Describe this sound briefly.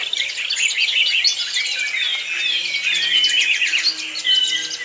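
Birds chirping and singing in quick, busy flurries, thickest in three spells across the stretch, over a steady high-pitched drone.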